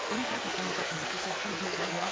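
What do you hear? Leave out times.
Steady, unbroken rushing noise like running water, used as the masking track of a subliminal recording.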